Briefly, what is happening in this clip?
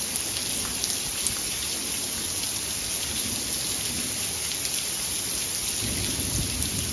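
Steady rain falling through a thunderstorm, with thunder rumbling in several long low rolls.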